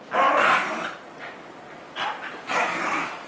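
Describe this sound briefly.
Two dogs play-growling as they wrestle, in a string of short rough growls with brief pauses between them.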